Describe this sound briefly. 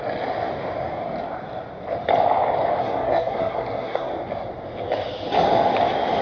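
Ice hockey skates scraping and carving on the ice.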